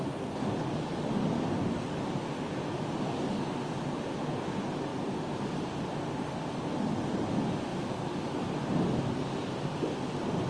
Carron Valley Reservoir Dam, Denny, UK - Waterway Ferrics Recording 003
Recorded with a pair of DPA4060s and a Sound Devices MixPre-3.
11 July 2020, ~18:00